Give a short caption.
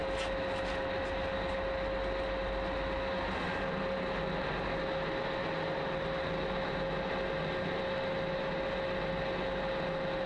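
Steady drone of a lifeboat's engines heard inside its cabin, with a whine held at one pitch throughout.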